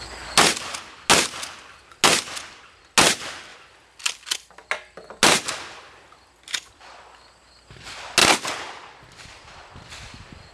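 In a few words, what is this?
shotgun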